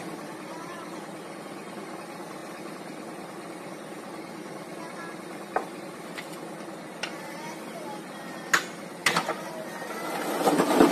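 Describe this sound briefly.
A dump truck's engine idling while the wooden tailgate boards are knocked and pulled loose, giving a string of sharp wooden knocks and clatter.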